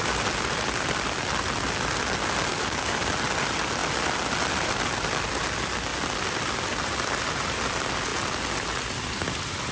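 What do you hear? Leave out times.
Torrential rain pouring down on pavement and a city street, a steady hiss.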